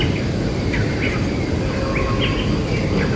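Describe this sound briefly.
Outdoor ambience: a steady low background noise with many short high chirps scattered throughout, over a faint steady high insect whine.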